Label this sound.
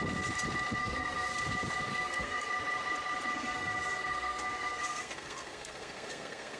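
steam train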